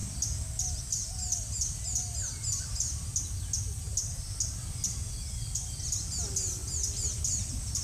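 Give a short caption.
Tropical forest ambience: birds calling over a steady high insect whine and rapid high-pitched chirping, with a continuous low rumble underneath.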